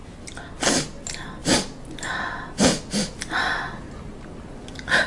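A woman's short, breathy puffs and exhalations close to the microphone, several in a row over a few seconds.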